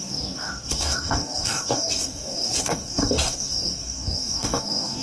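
Knife cutting peeled snake gourd into pieces: about ten sharp, irregular taps, over steady cricket chirping.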